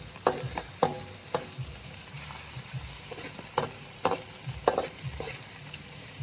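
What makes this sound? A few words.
wok stir-frying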